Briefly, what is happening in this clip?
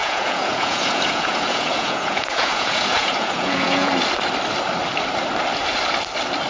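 Shallow, stony river water running steadily, with cattle wading through it.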